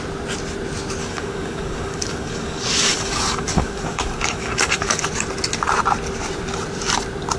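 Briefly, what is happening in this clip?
Small cardboard box being handled and pried at.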